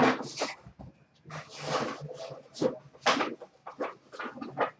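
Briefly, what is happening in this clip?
Plastic shrink wrap on a hobby box being torn and crinkled by hand: a dozen or so short, irregular rustling rips.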